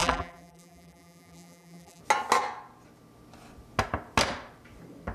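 Metal loaf pan turned upside down and knocked against a wooden cutting board to release a baked bar, then the turned-out loaf handled on the board: a handful of sharp knocks, each with a short metallic ring.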